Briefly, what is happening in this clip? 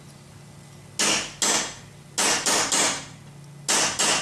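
Hammer tapping a punch to drive wedges into the gap of the steel band clamped around a cast-iron cross-shaft housing, preloading the band.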